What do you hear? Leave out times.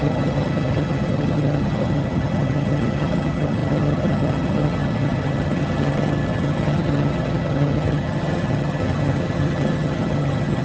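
Helicopter in flight heard from inside the cabin: a steady, loud rumble of rotor and engine with a thin, high turbine whine of several steady tones over it.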